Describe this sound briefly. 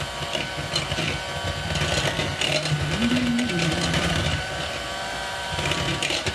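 Electric hand mixer running steadily with a constant motor whine, its beaters whipping melted butter and egg in a bowl.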